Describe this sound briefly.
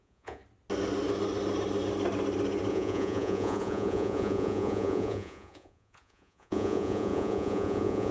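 Small fixed-speed metal lathe turning a part: a steady motor hum under the noise of the tool cutting, in three long stretches that start and stop suddenly. A few light clicks and knocks come before it.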